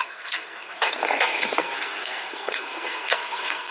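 Birds chirping, many short high chirps one after another, among scattered light clicks and knocks.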